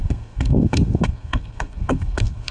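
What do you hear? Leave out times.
Axe making quick downward chops along the edge of a wooden throw stick braced on a log, carving its rounded bevel.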